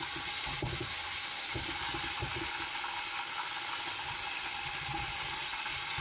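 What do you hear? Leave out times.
Lamb rib chops sizzling in a hot iron frying pan: a steady, dense hiss of fat spitting.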